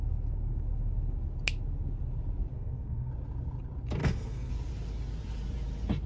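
Steady low rumble of a car heard from inside the cabin, with three short clicks or knocks along the way.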